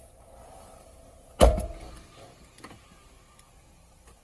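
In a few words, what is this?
roll-up door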